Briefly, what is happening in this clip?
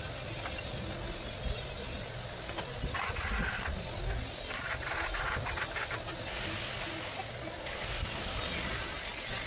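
Arc welding on galvanized steel tube.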